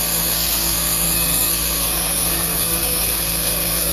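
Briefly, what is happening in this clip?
PCS-150 single-voltage powder coating gun spraying: a steady hiss of powder and air over a constant electrical hum.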